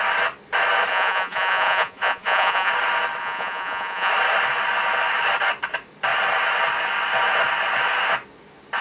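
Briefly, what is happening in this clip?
Ford Roadmaster 500 UK 27/81 MHz FM CB radio (Cybernet 135 chassis) giving out empty-channel static hiss from its speaker as the channel knob is turned. The hiss drops out briefly several times, sometimes in quick flickers, as the set steps from channel to channel, and no station comes through.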